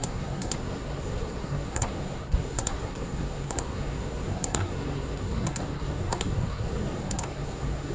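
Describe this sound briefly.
Computer mouse clicking: about ten sharp single clicks at irregular intervals, the right- and left-clicks of selecting objects and choosing delete from a menu. A steady low hum runs underneath.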